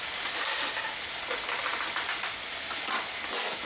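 Microwave rice pouches tipped into a saucepan of hot water on the hob, sizzling steadily, with short rustles and knocks and a louder clatter near the end.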